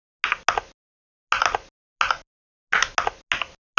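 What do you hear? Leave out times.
Typing on a mechanical keyboard: bursts of rapid keystrokes with short pauses between them.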